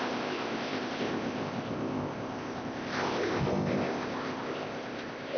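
Small surf waves washing up on a sandy beach, with wind buffeting the microphone; one wave surges louder about three and a half seconds in.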